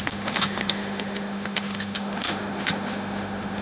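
Light, irregular clicks and taps as a mostly metal H0-scale Märklin BR 01 model steam locomotive and its tender are set down and worked onto the track rails by hand.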